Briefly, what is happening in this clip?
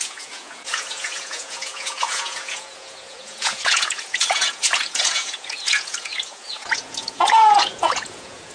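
Water splashing and dripping as herbs and raw pork are rinsed by hand in a metal basin.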